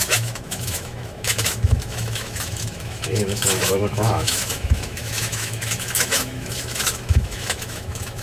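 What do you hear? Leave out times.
Foil trading-card packs being torn open and crinkled by hand.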